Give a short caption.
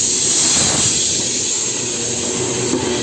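Loaded coal cars of a freight train rolling past at close range: a steady heavy rumble and clatter of steel wheels on the rails, with high-pitched wheel squeal swelling up a few times.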